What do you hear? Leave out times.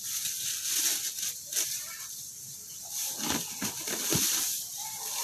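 Irregular rustling, scraping and knocking from someone handling things, with faint voices now and then.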